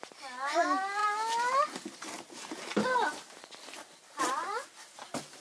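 Children's high-pitched rising cries and squeals, with sharp thumps of hands and feet striking swinging cardboard boxes; the loudest thump comes about three seconds in.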